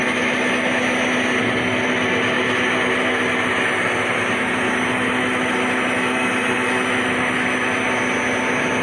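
Powered-on Takisawa TC-203J CNC lathe humming steadily with a fan-like hiss, with a low steady hum underneath.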